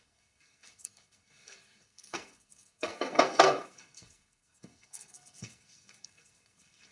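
Phone microphone brushing and knocking against a husky's fur and body: rustling handling noise, with a short burst about two seconds in and the loudest rough scuffle a second later.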